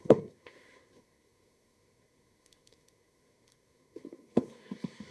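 Clicks from a momentary soldering gun being worked while a wire lead is soldered onto a pre-tinned tab on a lithium-ion battery cell. There is one sharp click just after the start, then a quiet stretch, then a cluster of clicks with a faint hiss near the end.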